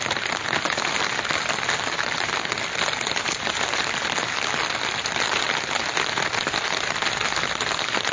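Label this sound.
rain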